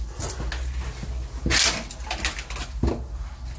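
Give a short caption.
Footsteps on gritty concrete stairs: irregular scuffs and crunches of debris underfoot.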